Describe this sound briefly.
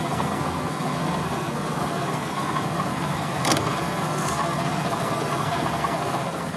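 Metal lathe running steadily while machining a spinning shaft.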